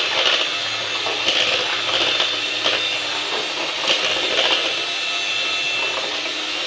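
Electric hand mixer running at a steady speed, its beaters whipping eggs with sugar in a bowl: an even motor whine over a churning rattle, with scattered light knocks.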